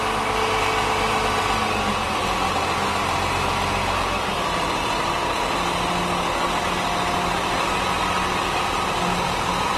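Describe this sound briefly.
Diesel engines of mobile cranes running steadily as they lift a railway passenger car, their pitch shifting now and then.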